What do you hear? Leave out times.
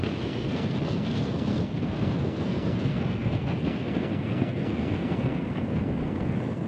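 Strong sea wind blowing across the microphone: a loud, steady rumbling rush with no breaks.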